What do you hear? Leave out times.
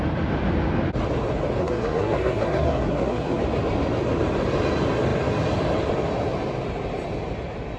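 Freight trains rolling across railroad bridges: a steady rumble and clatter of steel wheels on the rails. The sound changes abruptly a few times.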